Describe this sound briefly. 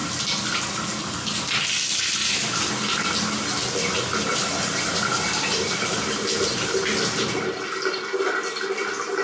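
Hot water running from a bathroom tap into a plastic bottle, filling it for use as a hot-water bottle.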